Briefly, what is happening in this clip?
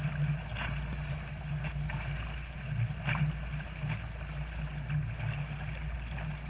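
Wake water churning and splashing close by, with frequent short splashes, over the steady drone of a 90 hp outboard motor pushing a pontoon boat.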